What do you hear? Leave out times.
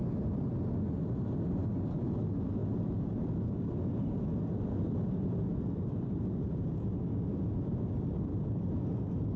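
Airbus A330-200 jet engines at takeoff thrust, heard from inside the cabin over the wing: a steady, deep rumble through the takeoff roll, liftoff and initial climb.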